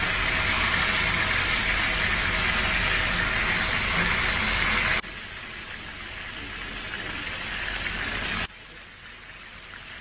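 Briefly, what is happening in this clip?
Red mullet pan-frying in hot oil: a steady sizzle that slowly grows louder.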